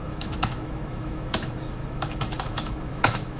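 Computer keyboard keystrokes: a few scattered key presses, then a quick run of several, with the loudest keystroke near the end, as a short command is typed that opens the Registry Editor.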